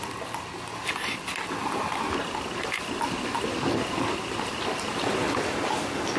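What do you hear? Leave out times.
Dogs licking and lapping at ice cream, with wet smacking and many short clicks of tongues and mouths, and a few sharper clicks now and then.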